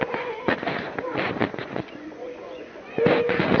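An irregular run of sharp clicks, thickest in the first half, over faint voices; a man's voice comes in louder near the end.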